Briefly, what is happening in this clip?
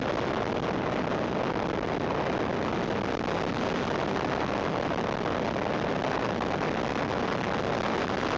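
Steady wind noise buffeting the microphone of a handlebar-mounted camera on a motorcycle at road speed, with the 1991 Suzuki GSX750F Katana's inline-four engine buried under it.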